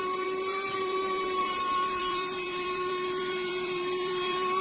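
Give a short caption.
KADONIO cordless handheld vacuum cleaner's motor running with a steady high whine.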